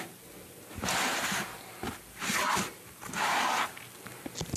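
Fabric storage bin being pulled out of a cube shelf by its fabric handle: several soft swishes of fabric rustling and scraping, then a few light clicks near the end.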